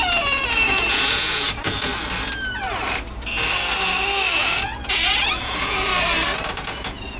sea room, Novigrad, Croatia - moody tales
built in closet, open windows